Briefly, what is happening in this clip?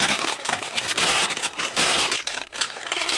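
Many snail shells clattering and rattling against each other and the metal basin as a large batch of snail salad is stirred and tossed with a metal ladle, a dense run of small clicks.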